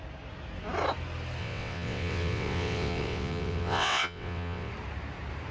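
Blue-and-gold macaw giving two short, harsh squawks: a softer one about half a second in and a louder one about three and a half seconds in, over a low background rumble.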